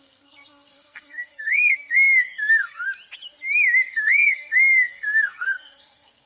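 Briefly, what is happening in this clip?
Birdsong: a songbird sings a loud phrase of quick notes, each rising and falling, that step downward in pitch.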